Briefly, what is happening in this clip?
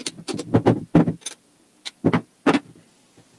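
Hand assembly of a wooden clamp: painted wooden parts knocking on the workbench and steel bolts, washers and nuts clinking as they are fitted. The sounds come as scattered separate clicks and knocks.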